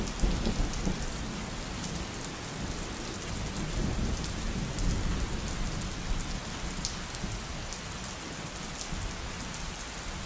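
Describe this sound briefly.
Thunderstorm ambience: steady rain with a low rumble underneath and a few softer swells.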